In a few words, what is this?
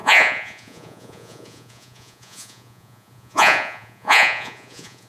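dog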